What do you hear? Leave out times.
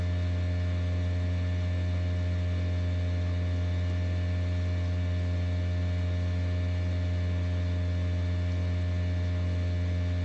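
Incubator's fan motor running with a steady low hum and a stack of fainter higher overtones, unchanging throughout.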